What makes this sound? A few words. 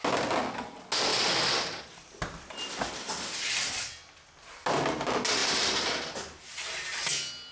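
baking trays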